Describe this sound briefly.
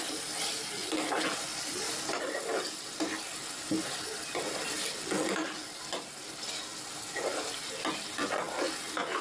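A stainless-steel ladle stirs thick coconut-milk pork stew in a coated cooking pot, scraping and knocking against the pot in quick, irregular strokes. Under it the stew sizzles steadily on the heat.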